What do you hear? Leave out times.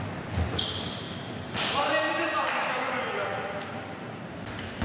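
Basketball bouncing repeatedly on a wooden gym floor during a pickup game, with short high sneaker squeaks and players shouting to each other a few times, echoing in a large hall.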